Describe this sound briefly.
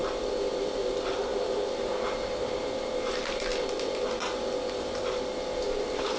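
Steady faint hum with a few soft clicks and squishes as a piping bag of warm mashed potato is squeezed out through a star nozzle into a glass oven dish.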